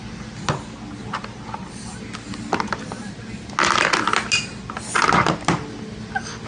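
Plastic baby spoon clattering and scraping in a small ceramic bowl on a plastic high-chair tray: a few single knocks, then two loud bouts of rattling about three and a half and five seconds in.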